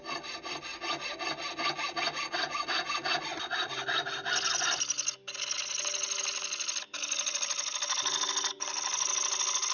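Jeweller's saw cutting a silver spoon blank held on a wooden bench pin, with quick rasping strokes. About halfway through the strokes run together into a denser, continuous rasp, broken by short pauses.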